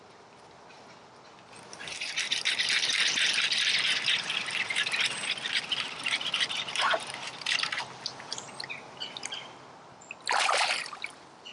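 A hooked fish splashing and thrashing at the water's surface as it is reeled in on a baitcasting rod: a long stretch of splashing about one and a half seconds in, then three short splashes near the end as it comes alongside the kayak.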